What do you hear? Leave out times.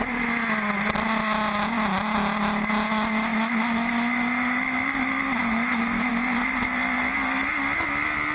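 Radical SR4 sports-racing car's engine at racing speed, heard from on board: its pitch repeatedly climbs and drops through gear changes and corners.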